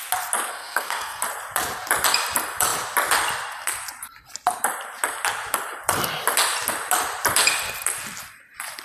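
Table tennis rally: a plastic ball is struck back and forth by rubber-faced bats and bounces on the table, making a steady run of sharp pock clicks, two to three a second. The strokes are topspins, one bat faced with Young Shine Blue rubber. The rally breaks off briefly about four and a half seconds in and again near the end before restarting.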